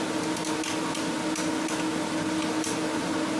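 A few light, sharp clicks of small plastic robot-arm parts being handled and adjusted, spread over about three seconds, above a faint steady hum.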